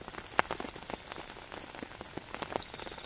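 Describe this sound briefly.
Raindrops tapping irregularly on a tent.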